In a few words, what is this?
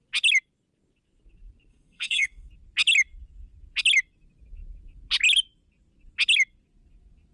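bulbul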